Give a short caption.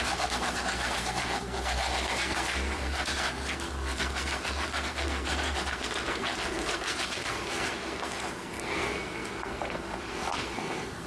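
Skin of the hands being scrubbed.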